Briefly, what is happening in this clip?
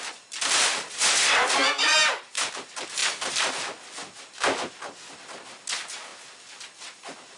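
A boy screaming and banging on a computer keyboard in loud, irregular outbursts with sharp strikes between the yells. The audio is put through the pitch-shifted, harsh 'G major' effect chain.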